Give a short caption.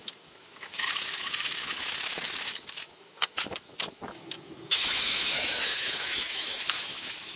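Electric circular saw cutting through pallet wood. There are two cuts.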